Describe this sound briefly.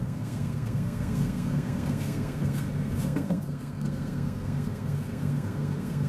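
Steady low hum and rumble inside a rubber-tyred Mitsubishi Crystal Mover light-rail car, its motors and tyres running on the concrete guideway as it pulls into a station.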